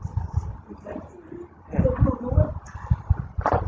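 Handling noise on a handheld microphone: scattered low knocks and rubs, thickest about two seconds in, with a sip of coffee from a paper cup and one sharper knock near the end.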